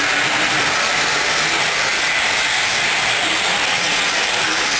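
HO-scale model train running on the layout: a steady, even rushing hiss from the wheels and motor.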